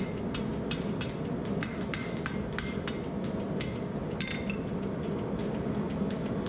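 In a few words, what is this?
hammer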